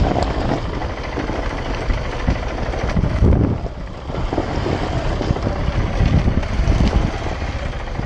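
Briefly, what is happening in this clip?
KTM 690 Enduro R's single-cylinder engine running on the move, with frequent knocks and thumps from the bike over rough ground and wind on the microphone.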